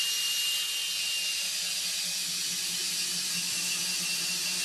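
Cordless drill running steadily under load, driving a screw down through a reclaimed wood floorboard into the subfloor, with a steady motor whine; it stops sharply near the end.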